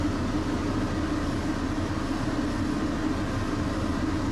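Tosaden streetcar heard from inside an older car: a steady rumble with a constant hum.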